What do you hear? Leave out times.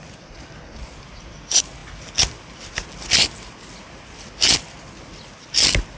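A long blackberry (bramble) cane drawn repeatedly through a handheld dethorning tool, which scrapes off thorns and leaves with a short scratchy swish on each pull. There are about eight strokes.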